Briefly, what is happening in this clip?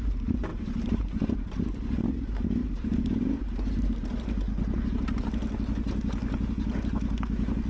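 Adventure motorcycle's parallel-twin engine running steadily under the rider, with one brief rev that rises and falls.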